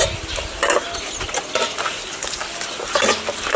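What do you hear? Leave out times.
Metal dishes, pot lids and pans clinking and knocking as they are washed by hand.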